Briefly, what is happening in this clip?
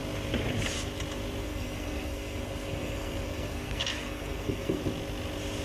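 Steady mechanical hum of aquarium equipment running.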